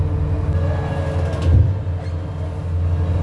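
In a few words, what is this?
boat engine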